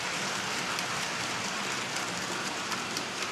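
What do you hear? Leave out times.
Several model trains running at once around a layout's tracks: a steady, dense rattle and clicking of small wheels on the rails.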